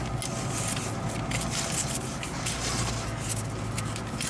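Nylon tie-down strap webbing rustling and scratching as it is rolled up by hand, in many quick, irregular strokes, over a steady low hum.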